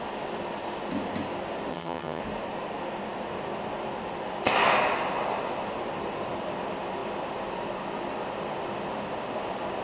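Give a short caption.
Electric arc welding on a car's front suspension A-arm: a steady hiss from the arc.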